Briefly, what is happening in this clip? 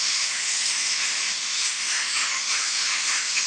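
A dense, steady din of thousands of common starlings calling together in their roost trees as they settle for the night.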